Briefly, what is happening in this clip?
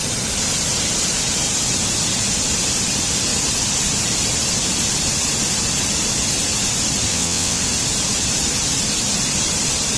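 Waterfall rushing with a steady, even roar of falling water.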